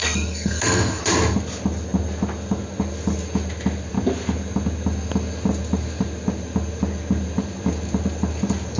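Steel pot of saag greens simmering on a gas burner: rapid, uneven ticking and crackling over a steady low hum. Two sharp clicks come about a second in.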